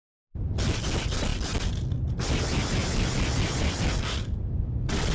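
Maracas shaken in a rapid, continuous rattle, very loud, starting about half a second in.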